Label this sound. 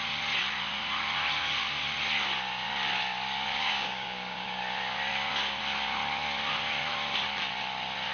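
brush cutter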